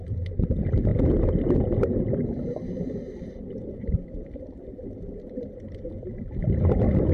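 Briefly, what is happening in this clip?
Scuba diver breathing through a regulator underwater: a hissing inhale.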